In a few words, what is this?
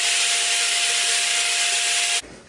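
paint scraper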